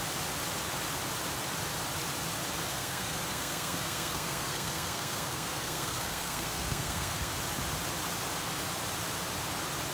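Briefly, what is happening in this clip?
Gentle waterfall on a stream: falling water rushing in a steady, even hiss that does not change in level.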